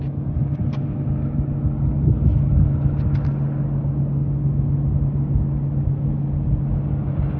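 Steady low machine hum with a few light clicks and scuffs about a second in and again around three seconds in.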